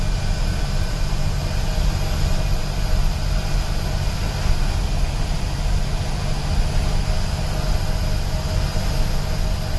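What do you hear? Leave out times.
Bus heard from inside its cabin at highway speed: a steady low engine and road rumble with the hiss of tyres on the wet road and a faint steady whine.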